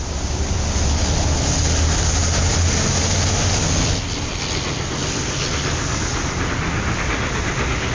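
Steady rushing, rumbling noise with a strong deep rumble that fades in at the start and eases off about three and a half seconds in, then goes on as a steadier, slightly quieter hiss.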